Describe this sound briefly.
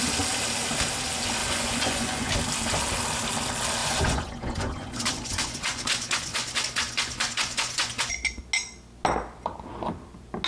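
Tap water running onto cooked noodles in a wire-mesh strainer in the sink as they are rinsed, a steady rush.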